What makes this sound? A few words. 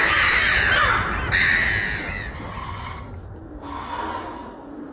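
bird flock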